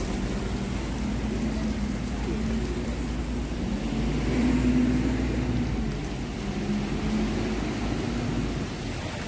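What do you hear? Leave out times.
Market ambience: indistinct voices of people nearby over a steady background hiss and low hum.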